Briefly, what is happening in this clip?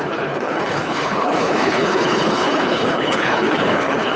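A couple of sharp clicks as the elevator call button is pressed, over a loud, steady rumble.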